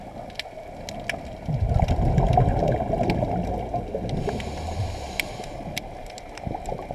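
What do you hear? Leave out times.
Scuba diver's breathing heard underwater through a camera's waterproof housing: a steady muffled water rumble.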